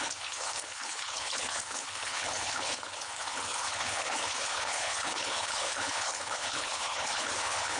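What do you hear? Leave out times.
Soaked chana dal (split chickpeas) deep-frying in hot oil inside a mesh frying strainer: a steady, dense sizzle full of fine crackles, with the dal stirred in the strainer by a spoon.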